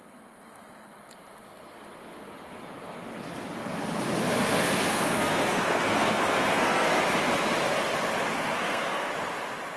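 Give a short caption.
Class 180 'Adelante' diesel multiple unit passing through the station.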